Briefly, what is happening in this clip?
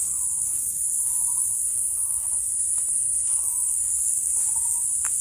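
A steady, high-pitched chorus of insects.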